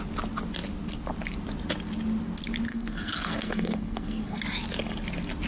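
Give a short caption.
Close-miked eating of fresh strawberries.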